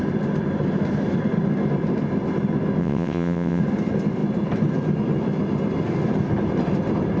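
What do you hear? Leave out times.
Steady running noise of a moving vehicle, continuous throughout.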